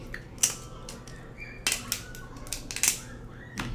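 Kitchen scissors cutting through a lobster tail's shell: a series of sharp snips and crunches, about four or five strong ones a second or so apart.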